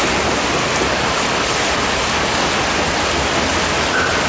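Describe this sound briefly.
Steady sizzling and bubbling from a giant kazan of plov (carrots, meat and chickpeas cooking in oil), a continuous rain-like hiss with a low rumble underneath.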